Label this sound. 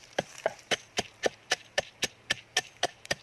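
pestle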